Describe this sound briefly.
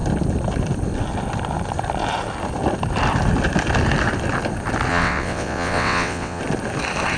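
Loud, uneven rumbling noise on the microphone.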